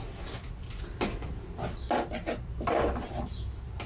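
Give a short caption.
Hand tools at work on a Lister D stationary engine: scattered knocks.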